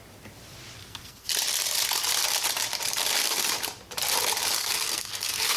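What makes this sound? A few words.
piping bag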